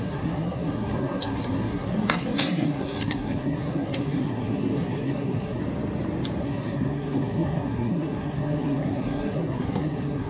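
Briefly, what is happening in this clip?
Steady low machine hum, with a few sharp metal clicks as a flaring tool is handled and fitted onto a copper refrigerant line.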